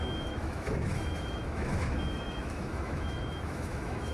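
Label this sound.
reversing alarm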